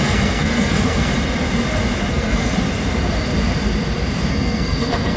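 Korail 312000-series 'Cube' electric commuter train pulling out of the station: a steady rumble of wheels on track. A thin high tone comes in about halfway through.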